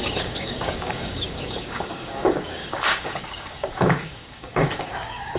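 Footsteps of several people walking up stairs and into a house: a few separate steps and knocks, one sharp knock about three seconds in. Birds chirp faintly in the background.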